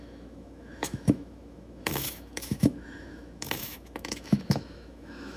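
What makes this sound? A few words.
spoon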